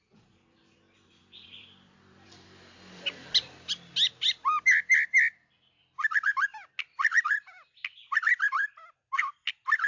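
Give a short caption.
Young white-rumped shama, just out of its spotted juvenile plumage, singing in two bouts of rapid, stuttering notes.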